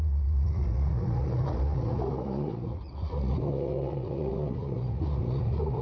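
Rock crawler's engine at a low idle, then revved up about half a second in as the vehicle climbs a steep rock ledge. The revs waver, drop briefly past the middle, and pick up again to a steady higher pull.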